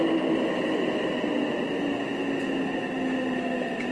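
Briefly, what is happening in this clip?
Tokyo Metro 9000-series train with a Toshiba IGBT-VVVF inverter, heard from inside a car as it slows: a low motor tone falls steadily in pitch while the running noise fades.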